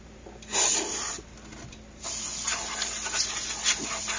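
Hollow plastic case of a fence energizer being tipped and shaken to clear it out, with loose debris such as a plastic battery terminal cover rattling and sliding inside. The sound comes in two bursts: a short loud one about a second in, then a longer one lasting most of the rest.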